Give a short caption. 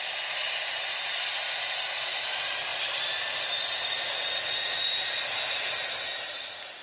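Pratt & Whitney PW4000 engines of a Boeing 747-400 freighter spooling up for takeoff.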